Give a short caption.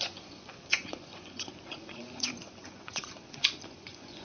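Close-up eating sounds: a person mixing rice with tomato chutney by hand and chewing it, with scattered small clicks from mouth and fingers.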